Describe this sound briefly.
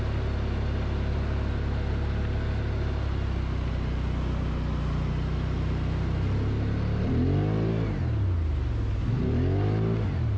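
Off-road vehicle engine running at a steady speed.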